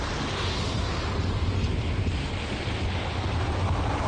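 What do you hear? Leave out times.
Cars crossing a level crossing on a wet, slushy road: a low rumble under tyre hiss that swells as each car passes.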